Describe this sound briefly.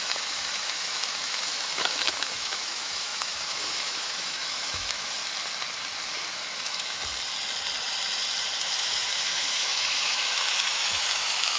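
Steak and rice sizzling in a frying pan on a gas camping stove.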